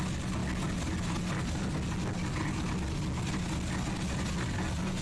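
The Alligator engine running and driving the paddle wheels, making a loud, steady low rumble that does not change.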